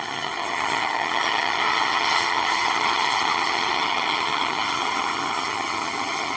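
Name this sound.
steam vent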